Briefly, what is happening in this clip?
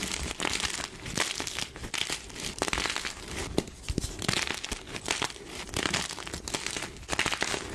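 Blocks of gym chalk (magnesium carbonate) crushed and crumbled by hand over a pile of broken chalk: a dense, continuous crunching and crackling.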